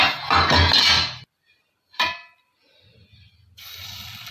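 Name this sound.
sizzling batter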